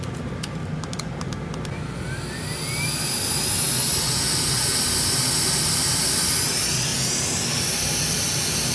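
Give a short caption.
Hot air rework station blowing a steady hiss while reflowing a MOSFET onto a laptop motherboard.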